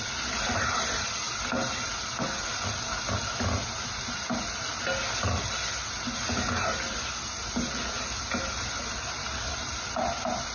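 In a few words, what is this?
frying food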